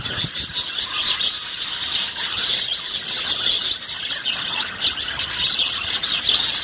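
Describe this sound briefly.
A flock of budgerigars chattering and warbling all at once, a dense, steady high-pitched twittering of many birds.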